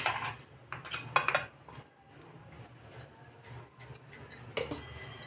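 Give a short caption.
A metal spoon clinking and scraping against a stainless-steel mixer-grinder jar and a glass bowl while ground breadcrumbs are knocked out of the jar.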